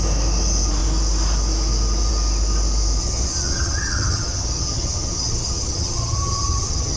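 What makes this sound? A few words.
cicada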